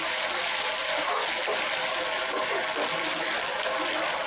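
Vermicelli boiling in water and sugar in a frying pan, bubbling steadily as it is stirred with a wooden spatula, with a few short clicks.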